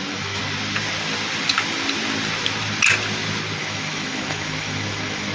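Electric plug being pushed into a power-strip socket: a couple of light clicks, then one sharp click about three seconds in, over a faint steady electrical hum.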